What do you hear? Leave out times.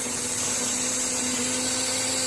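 Electric blender with a small glass grinding jar running steadily at full speed, grinding dried dates to powder.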